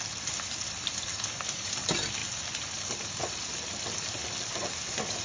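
Shrimp searing in hot oil in a sauté pan: a steady sizzle with scattered small crackles and pops of spitting oil, one pop a little louder near the middle.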